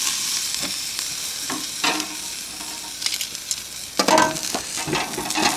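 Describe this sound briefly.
Chicken sizzling as it cooks, with scattered clicks and taps of a utensil against the cookware.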